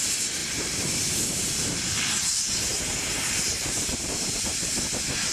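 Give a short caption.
Steam locomotive moving slowly with its coaches, steam hissing steadily from the open cylinder drain cocks, with a low uneven rumble from the engine and wheels underneath.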